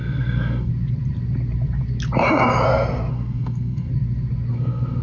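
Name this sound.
breathing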